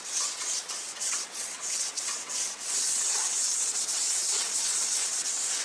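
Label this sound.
sanding pad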